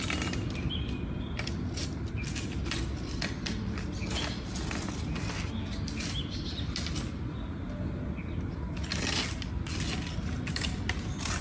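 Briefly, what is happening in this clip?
Irregular scrapes, taps and rustles of a thin wooden stick dragged and knocked about on brick paving as a bear cub chews and plays with it, over a steady low outdoor rumble.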